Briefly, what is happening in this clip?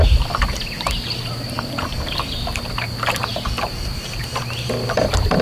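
Waterside ambience: faint bird chirps and scattered light clicks and knocks over a steady thin high whine.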